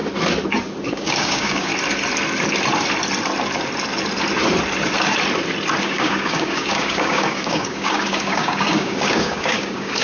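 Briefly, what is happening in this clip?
Aquarium gravel vacuum siphoning tank water into a plastic bucket: a steady trickle and splash of falling water.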